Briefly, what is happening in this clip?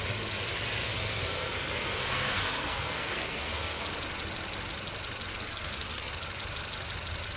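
A 2003 Mitsubishi Lancer's 2-litre four-cylinder petrol engine (4G94) idling steadily, heard over the open engine bay. It is a high-mileage engine at about 334,000 km that has been burning oil.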